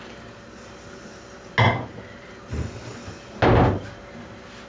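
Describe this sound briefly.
Kitchen cupboard and household knocks: a few light clicks.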